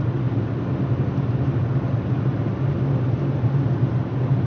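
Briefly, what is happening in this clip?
Airbrush spraying paint onto a small plastic model part.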